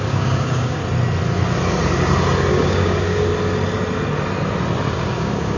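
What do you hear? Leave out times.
Road traffic taking a bend: engines of cars, a van and motorcycles rising and fading as each one goes by.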